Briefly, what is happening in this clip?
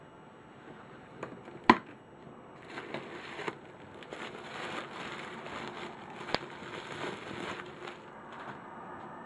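Bubble wrap crinkling and crackling as a wrapped camera lens is lifted out of a cardboard box and unwrapped. A few sharp knocks from handling come through.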